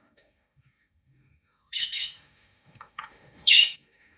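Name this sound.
budgie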